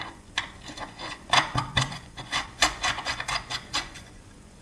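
Washers and small metal parts clicking and scraping against the Lambretta TV175 disc brake hub as they are fitted by hand: a string of light, irregular clicks and rubs that thins out near the end.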